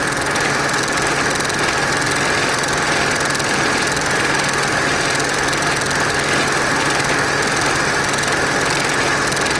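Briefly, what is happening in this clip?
8mm film projector running steadily: a constant mechanical whir with a low hum.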